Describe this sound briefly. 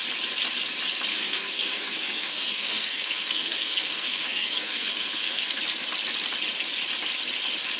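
Water from a pump-fed mini high banker sluice pouring down its riffled box and splashing into the tub below, a steady rushing like a running tap.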